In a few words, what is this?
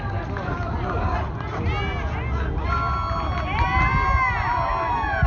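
shouting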